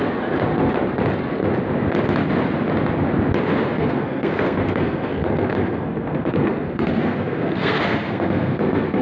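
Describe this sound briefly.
Many fireworks and firecrackers going off across a city at once: a dense, unbroken crackle of pops and bangs.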